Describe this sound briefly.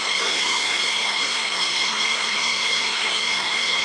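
F-16 Fighting Falcon jet engines idling: a steady high whine over a rushing hiss, holding the same pitch and loudness throughout.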